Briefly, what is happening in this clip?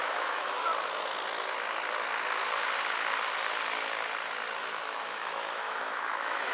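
Light propeller aircraft engines running.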